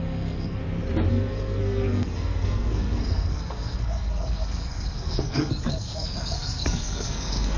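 An SUV's engine running as it rolls up on gravel, its steady hum stopping about two seconds in. Birds chirp throughout, and near the end the driver's door is opened.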